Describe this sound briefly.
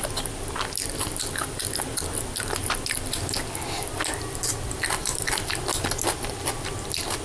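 A person chewing a mouthful of black bean sauce noodles, a steady run of small wet mouth clicks.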